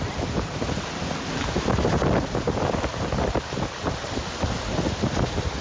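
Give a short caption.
Wind buffeting the microphone and water rushing past a motorboat under way, a loud, steady rumble that swells and dips.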